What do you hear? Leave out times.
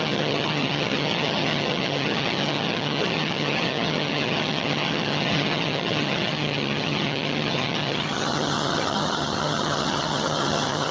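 Steady rushing noise of floodwater in a swollen river.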